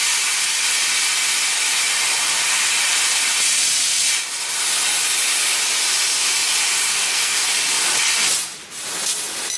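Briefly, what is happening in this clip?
6000 W fiber laser cutter cutting 14 mm stainless steel plate: a steady, loud hiss of assist gas jetting from the cutting head through the cut.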